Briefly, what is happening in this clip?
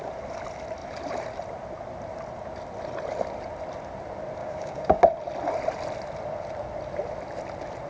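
Double-bladed kayak paddle stroking through the water.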